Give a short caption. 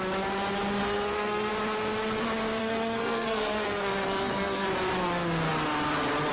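Rotax Max 125 cc two-stroke kart engine at racing speed, heard from the driver's helmet.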